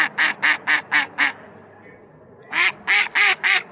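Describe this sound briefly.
Mallard hen quacking in repeated descending series.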